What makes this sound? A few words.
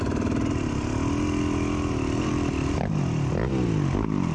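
dirt bike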